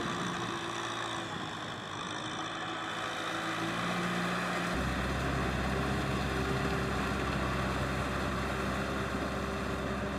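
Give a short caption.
Kubota M6040SU tractor's diesel engine running steadily under load as it pulls a rotary tiller through wet paddy mud.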